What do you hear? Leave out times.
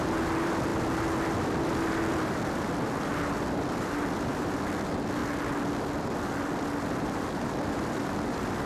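RC model plane's electric motor and two-blade propeller running steadily in flight, heard from a camera on board, with a rush of wind over the microphone.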